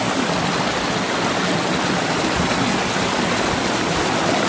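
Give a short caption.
Shallow creek water rushing and splashing down a narrow granite chute close by, a steady, even rush.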